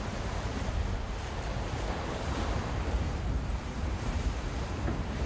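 Wind rumbling on the microphone over the steady rush of sea water, on the open deck of a Volvo Ocean 65 racing yacht under sail.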